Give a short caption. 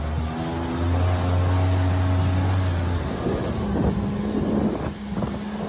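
Watercraft engines running steadily at speed, a jet ski's among them, over the rush of water spray and wind on the microphone.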